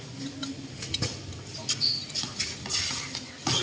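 Short, high sneaker squeaks on a court floor among scattered sharp knocks and thuds, over a steady low background rumble.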